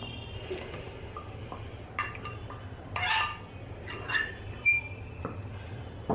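A metal spoon clinking and scraping against bowls as dry rice flour is spooned into a glass bowl, about six clinks, the loudest ringing briefly about four and a half seconds in, over a steady low hum.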